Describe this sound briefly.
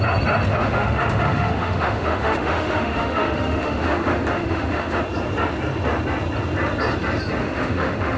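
A 1:20.3-scale model steam train rolling along aluminium rails.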